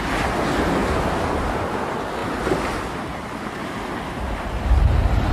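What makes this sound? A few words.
ocean waves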